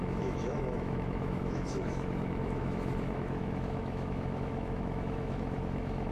Jezioro Wdzydze - Rejs
Dźwięk nagrany podczas Rejsu w ramach projektu : "Dźwiękohistorie. Badania nad pamięcią dźwiękową Kaszubów".